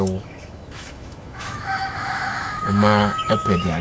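A rooster crowing once, a single crow of about two seconds that starts about one and a half seconds in and ends on a held note, while a man's voice talks briefly at the start and over the end of the crow.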